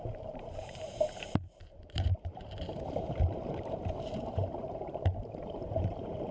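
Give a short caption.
Muffled underwater sound heard through a GoPro's waterproof housing: a steady dull rush with low thuds, and scuba regulator exhaust bubbles gurgling past in several short bursts.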